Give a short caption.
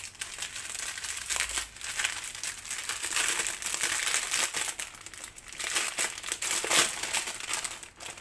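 Clear plastic bag crinkling and crackling as it is handled and opened by hand, with the strip of packeted diamond-painting drills inside, in an irregular run of small crackles.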